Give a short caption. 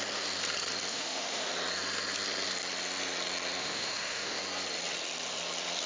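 Black & Decker cordless electric string trimmer running steadily as it cuts grass along a concrete edge, a motor whine with a high hiss whose pitch wavers slightly.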